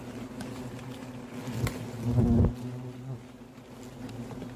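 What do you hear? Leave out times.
Many black-backed hornets (Vespa velutina) buzzing steadily around a disturbed nest, with plastic-bag and leaf rustling and a few sharp snaps as the nest is bagged on the branch.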